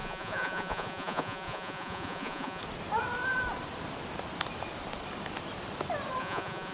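Hunting hounds baying faintly in the distance, on the trail of a roused wild boar. Three drawn-out bays, the loudest in the middle.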